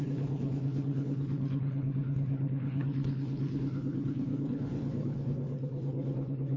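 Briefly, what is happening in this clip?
1990 Chevrolet Celebrity's engine idling steadily and evenly, running smoothly.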